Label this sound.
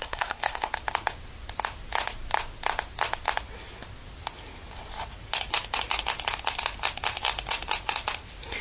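nail tapping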